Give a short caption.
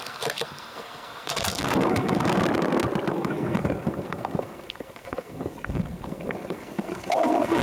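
Water sloshing and gurgling against a camera held at and below the surface, with loud surges of rushing, splashing water.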